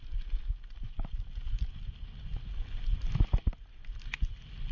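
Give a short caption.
Mountain bike ridden fast over a dirt trail: wind rumble on the microphone and tyre noise.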